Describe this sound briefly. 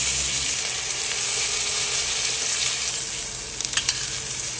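Food sizzling in a hot frying pan.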